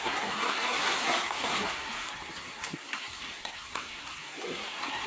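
Pool water splashing and sloshing as swimmers kick through it with mermaid monofins, busiest in the first two seconds and then easing off.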